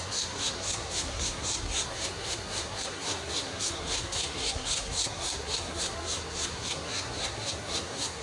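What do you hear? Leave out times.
Black woodpecker nestlings begging at the nest hole.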